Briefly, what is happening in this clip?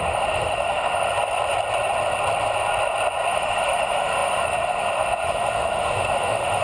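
Steady rush of wind over a bicycle's handlebar-mounted camera, with tyre noise from the asphalt and low, uneven buffeting, as the bike rolls down the road at speed.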